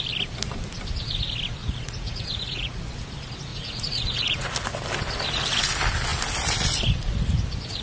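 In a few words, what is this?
bird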